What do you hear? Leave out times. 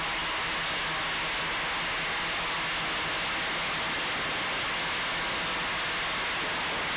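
Loud, steady hiss from the audio channel of an analog FPV video downlink, as recorded by the ground receiver.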